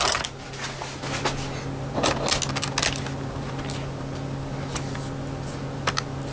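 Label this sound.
parchment paper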